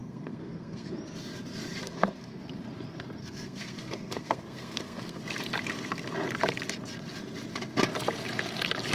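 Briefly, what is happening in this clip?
A wet block of pressed white dirt crumbling as fingers break it apart in a basin of water: a busy run of small crackles, crumbles and splashes.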